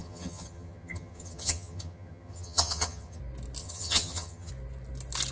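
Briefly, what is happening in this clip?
Hard-boiled eggshells cracking and crackling as they are peeled off by hand.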